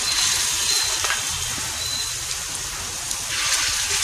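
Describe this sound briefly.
Spoonfuls of nendran banana and coconut batter frying in hot oil in a nonstick pan.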